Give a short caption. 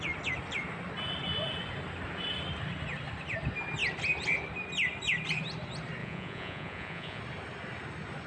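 Small birds chirping in short, quick downward-sweeping calls.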